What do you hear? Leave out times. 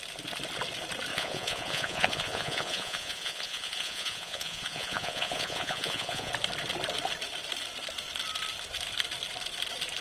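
Scuba diver breathing through a regulator, heard underwater.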